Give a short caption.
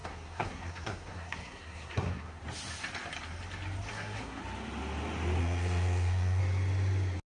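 Automated side-loader garbage truck reversing with its backup alarm beeping over the rumble of its diesel engine.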